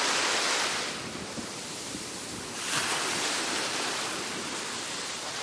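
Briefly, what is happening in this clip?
Ocean surf washing at the shoreline, mixed with wind buffeting the microphone.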